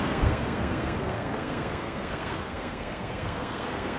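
Ocean surf washing against jetty rocks, a steady rush, with wind on the microphone. A brief low thump comes about half a second in.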